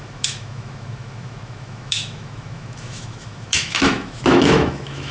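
Hand ratcheting crimper working a terminal onto a wire: single sharp clicks about half a second and two seconds in, then a louder cluster of clicks and clacks around four seconds in as the tool is squeezed through its ratchet stages.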